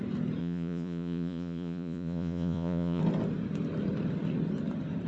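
A motor engine running steadily, a low droning hum that swells a little two to three seconds in.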